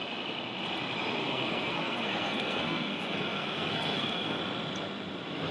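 Steady whine and hum of radio-controlled model trucks' electric drive motors and gearboxes, with a short low thump just after the start.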